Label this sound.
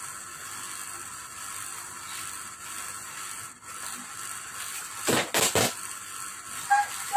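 paper bag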